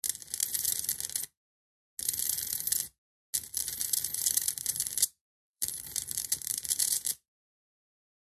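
High-voltage discharge crackling from electrodes fed by a flyback transformer, in four bursts of about a second or more each, stopping dead between them and after the last.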